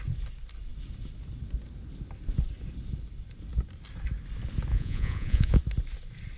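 Wind rumbling on the camera's microphone during a downhill ski run, with uneven sharp knocks and scrapes as the skis hit chopped-up snow, the strongest two knocks near the end.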